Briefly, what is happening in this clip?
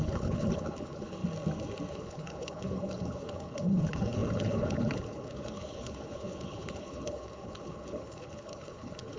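Underwater sound recorded by a camera among scuba divers.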